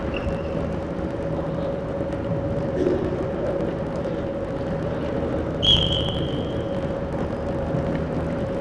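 A referee's whistle blows once about five and a half seconds in, a short high blast that fades off with the hall's echo, signalling the kick-off after a goal. Under it runs a faint steady hum and quiet sports-hall room noise.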